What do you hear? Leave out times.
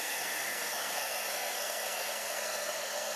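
Hand-held blow dryer running steadily, blowing hot air: a constant rush of air with a steady motor hum.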